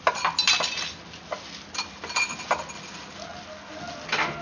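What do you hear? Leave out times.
Disposable plastic gloves crinkling and rustling as hands rub marinade over a whole raw chicken.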